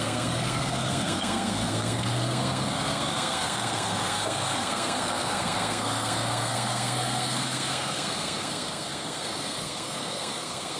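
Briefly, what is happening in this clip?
Fire engine's diesel engine driving past close by, its note stepping up and down as it changes gear.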